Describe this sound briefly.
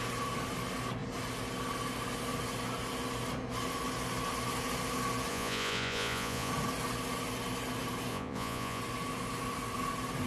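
Roland Soljet Pro III XC-540 54-inch eco-solvent inkjet printer/cutter printing.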